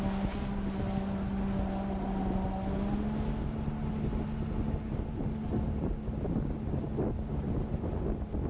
Boat on River
Recorded using GoPro of a trip heading upstream in a motorboat on a remote Canadian river
engine-noise, motorboat, boat-in-river, noise, field-recording, motor-boat, engine, river, sounds